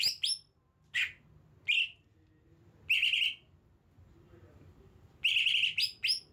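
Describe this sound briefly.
Caged male cucak ijo (greater green leafbird) singing in loud bursts: sharp chirps and whistled notes.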